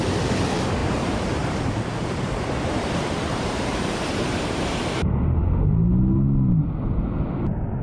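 Rough surf breaking and washing over the rocks, with wind buffeting the microphone. About five seconds in the sound turns suddenly muffled and low, leaving a heavy rumble, with a brief hummed voice around six seconds in.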